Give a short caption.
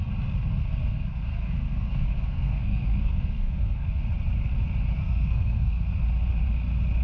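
Steady low rumble of a vehicle driving along an unpaved dirt road, with a faint steady high tone above it.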